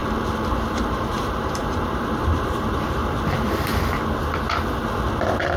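Light clicks and clinks from handling a model single-action revolver and its dummy cartridges. There are faint ticks about three and a half seconds in, a sharper click a second later, and a short cluster of louder clicks near the end, which is the loudest part.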